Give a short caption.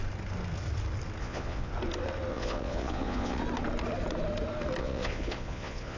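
Mountain bike riding a dirt trail: steady wind and tyre rumble with scattered rattles and ticks.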